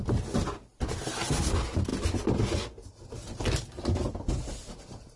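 Cardboard carton and moulded pulp packing scraping, rubbing and knocking as a boxed 3D printer is lifted out by hand. The handling is busiest in the first three seconds and quieter after that.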